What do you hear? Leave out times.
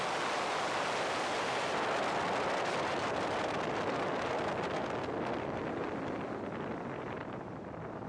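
Wind rushing over a bonnet-mounted camera on a Nissan 350Z Nismo at speed, a steady rush of air mixed with the car's running noise.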